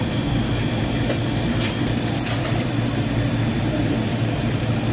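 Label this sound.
ice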